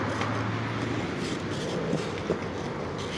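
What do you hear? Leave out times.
Street traffic passing on a road alongside, the rumble swelling a few times as vehicles go by, mixed with a child's kick scooter rolling over sidewalk concrete. Scattered short taps and clicks run through it.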